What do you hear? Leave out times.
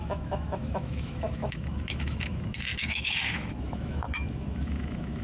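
Chickens clucking in short, repeated notes.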